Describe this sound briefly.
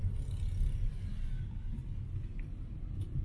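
Road rumble inside a moving taxi's cabin, steady and low.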